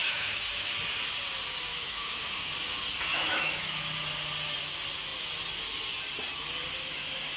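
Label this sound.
hiss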